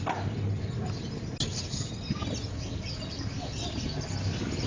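Stray cats eating dry kibble and drinking water, over a steady low background hum, with one sharp click about one and a half seconds in.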